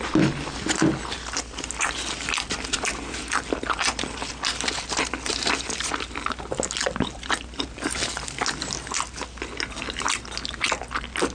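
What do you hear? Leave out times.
Close-miked chewing of a mouthful of grilled freshwater eel: wet, smacking mouth sounds and many sharp, irregular clicks.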